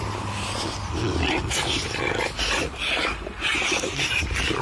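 Several Dogue de Bordeaux dogs tugging and mouthing at a fabric tug toy. The sound is a run of irregular short huffs and scuffles from the dogs.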